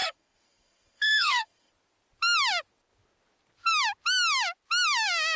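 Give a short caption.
A series of seven loud cow-elk mews, each a nasal call that slides down in pitch.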